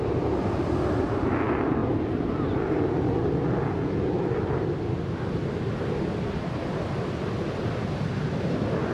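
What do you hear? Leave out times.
Distant roar of an F-16 fighter jet's engine.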